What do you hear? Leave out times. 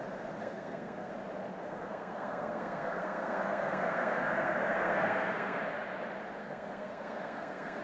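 Ocean waves washing ashore in a steady rush of surf that swells and ebbs slowly.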